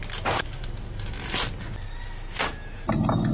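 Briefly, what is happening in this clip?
Wet squishing of hands squeezing grated coconut.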